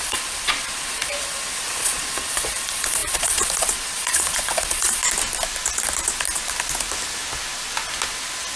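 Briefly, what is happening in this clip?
Typing on a computer keyboard in bursts of quick keystrokes with pauses between them.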